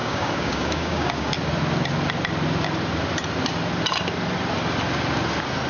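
Cooking sounds at a jeon stall: a steady noisy background with frequent sharp clacks and knocks, the sort made by a spatula and utensils against a griddle and dishes.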